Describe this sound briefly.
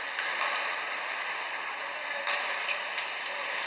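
Ice hockey rink noise during live play: a steady hiss of skates and arena crowd that grows louder.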